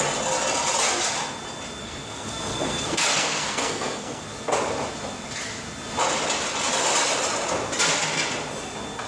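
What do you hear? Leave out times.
Dishes, pots and plastic dish racks clattering and knocking against stainless-steel counters and sinks as they are handled, in sharp irregular knocks over steady background noise with a thin high whine.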